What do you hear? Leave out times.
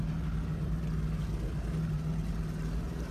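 An engine running steadily at a constant pitch, a low hum with rumble underneath.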